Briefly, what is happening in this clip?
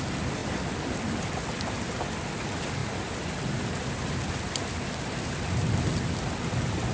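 Heavy rain hissing steadily through a thunderstorm, with low rolls of thunder.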